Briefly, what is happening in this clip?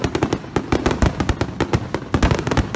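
Aerial firework shells bursting. A few single bangs come first.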